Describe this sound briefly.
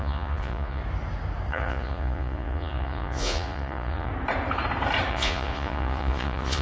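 A few sharp clicks and knocks with some rustling, as of parts being handled on a workbench, over a steady low hum.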